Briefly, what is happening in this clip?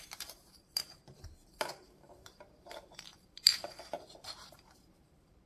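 Hard plastic toys being handled and set down on a table: scattered clicks and knocks of plastic parts.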